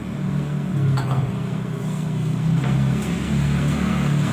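Light clicks and knocks as a tranquilizer dart rifle and small parts are handled and set down on a tiled floor, a few separate taps over a steady low hum.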